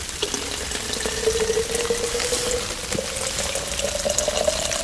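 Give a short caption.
Liquid being poured steadily into a vessel.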